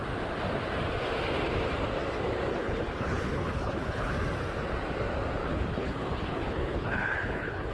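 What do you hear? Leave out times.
Wind buffeting the microphone over the steady rush of surf breaking on a rocky shore. The noise stays even throughout.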